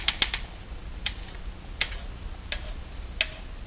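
Side cutters snipping around the tin lid of an old metal fuel can. A quick run of sharp clicks comes at first, then single snips every second or less. The going is a little tough.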